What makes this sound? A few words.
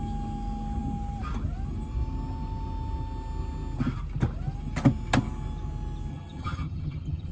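electric motor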